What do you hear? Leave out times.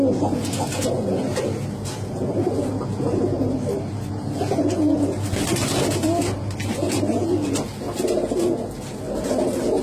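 Several Iraqi hybrid tippler pigeons cooing continuously in a small loft, their low calls overlapping and swelling in waves.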